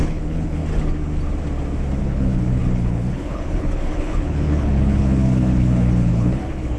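Truck engine heard from inside the cab while driving. Its note rises and then drops sharply about three seconds in, holds steady, and drops again near the end.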